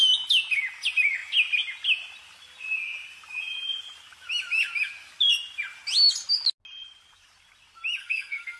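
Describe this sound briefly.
A small songbird singing.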